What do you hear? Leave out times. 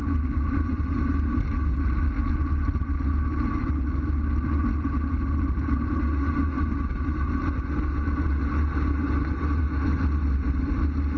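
Wind rushing over a bike-mounted action camera's microphone during a fast road-bike descent: a loud, steady low rumble with no break, with a faint steady higher hum over it.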